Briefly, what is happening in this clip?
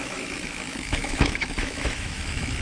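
Mountain bike being ridden over rocky singletrack: wind buffets the microphone with an uneven low rumble, tyres roll over rock and dirt, and the bike knocks and rattles sharply now and then as it hits rocks.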